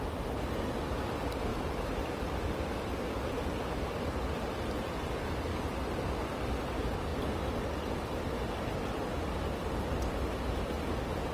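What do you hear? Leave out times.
Shallow, rocky river water running steadily over stones, an even rushing noise with a strong low rumble.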